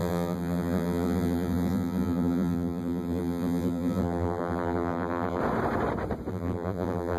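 Motorboat running under way on open water: a steady engine hum under the rush of wind on the microphone and water past the hull. About four seconds in the engine hum fades and the wind and water rush take over.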